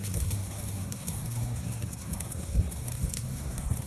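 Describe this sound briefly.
Western red oak logs burning in an open grill firebox, crackling and popping now and then over a steady low rumble.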